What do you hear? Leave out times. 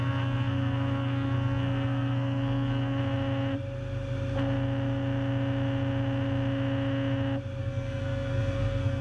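Stumpmonster, a 400+ hp low-ground-pressure tracked stump destroyer, running with a steady engine drone and hum.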